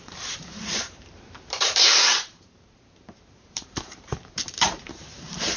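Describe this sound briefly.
Parcel packing.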